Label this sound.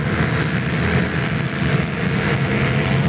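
pit bike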